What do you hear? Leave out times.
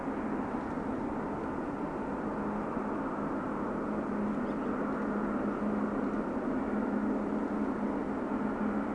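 Jet engines of the Japanese government's Boeing 747-400 running steadily.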